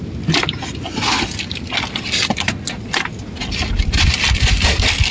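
Wet fish being handled and dropped into a styrofoam cool box: scattered clicks and scrapes of fish against fish and against the box walls. A low rumble builds from about four seconds in.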